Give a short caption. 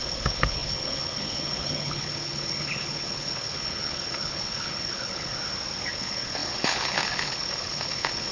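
Insects singing in the woods: one steady high-pitched drone that never breaks.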